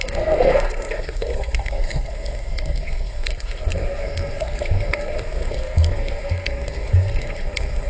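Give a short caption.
Underwater sound heard through a waterproof camera housing.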